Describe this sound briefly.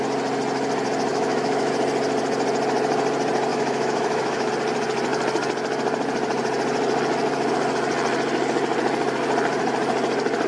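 Propeller aircraft's piston engine running steadily at an even pitch, close by.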